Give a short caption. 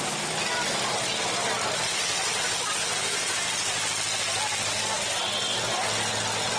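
Engines of several demolition derby cars running around the arena, their low note rising and falling, over a steady noise of crowd chatter.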